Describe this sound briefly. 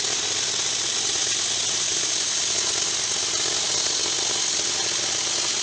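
Small petrol engine of a portable band sawmill running at high speed as the band blade saws lengthwise through a squared log: a steady engine drone under a loud sawing hiss.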